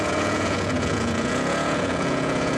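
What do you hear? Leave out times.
Competition drag car's V8 running through open headers: a loud steady idle broken by repeated throttle blips, each rising and falling in pitch.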